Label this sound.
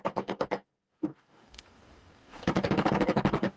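hammer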